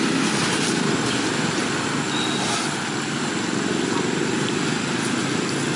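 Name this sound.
vehicle engine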